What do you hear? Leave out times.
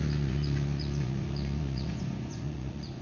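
Road vehicles passing one after another.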